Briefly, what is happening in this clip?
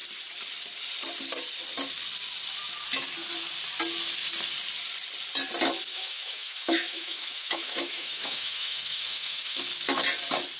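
Marinated sardines sizzling in coconut oil on a cast-iron tawa, a steady hiss with frequent short clicks and taps of metal utensils against the griddle as more fish are laid on.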